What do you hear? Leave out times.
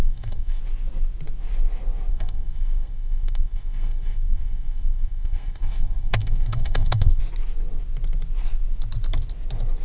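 Computer keyboard typing in several short bursts of quick key clicks, with pauses between them.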